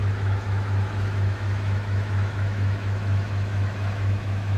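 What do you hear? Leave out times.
Water running through a koi pond filter chamber over a steady, deep mains hum from the pond's pump equipment.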